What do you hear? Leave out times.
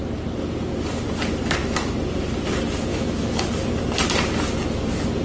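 Plastic bag crinkling in short crackles as a cat tugs it across a countertop, over a steady low hum.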